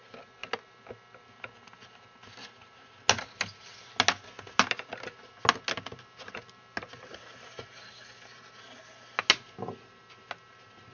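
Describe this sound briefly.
Plastic screen bezel of an HP Chromebook 14 being pried off by hand, snapping loose from the lid in a series of sharp, irregular clicks and cracks.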